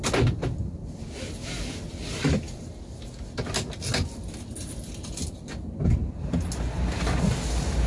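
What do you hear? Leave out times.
A series of clicks and clunks from a parked car's cabin fittings and controls being handled, about nine in all.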